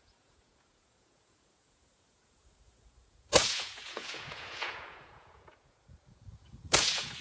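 Two rifle shots about three seconds apart, the first about three and a half seconds in. Each is followed by a long rolling echo that dies away over a second or more.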